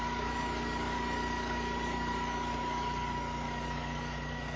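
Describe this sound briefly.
Honda petrol engine of a Graden sand-injection scarifier running steadily under load while its blades cut lines into the green about 20 mm deep and sand is injected behind them.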